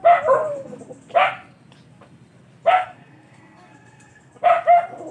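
A dog barking: about six short barks spread irregularly, some in quick pairs.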